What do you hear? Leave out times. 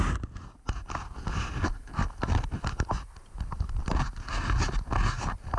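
Yamaha SRViper snowmobile running steadily along the trail.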